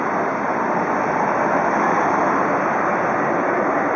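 Steady urban street noise of traffic and a large group of cyclists riding past: an even rush with no single event standing out.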